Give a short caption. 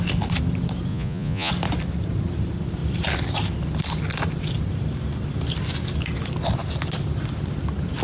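Clear slime packed with fishbowl beads being stretched and squeezed by hand, giving scattered crunching crackles and pops at irregular intervals.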